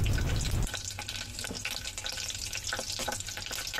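Cut green chillies frying in hot oil in a pan: a soft, steady sizzle with many small crackles and pops.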